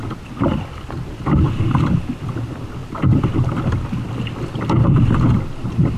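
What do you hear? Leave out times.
Choppy sea slapping and knocking against a Feelfree Lure 13.5 fishing kayak's plastic hull in irregular low thumps, with wind on the microphone.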